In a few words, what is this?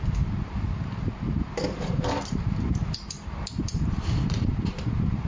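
packing tape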